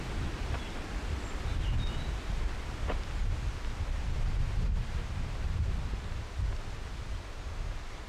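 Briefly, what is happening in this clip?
Outdoor woodland ambience.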